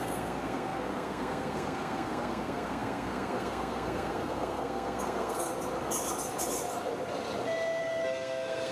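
An SMRT North-South Line metro train's steady rumble as it runs along the elevated track into the station, with brief high-pitched hissing about five to six seconds in and a steady electric whine in the last two seconds as it slows.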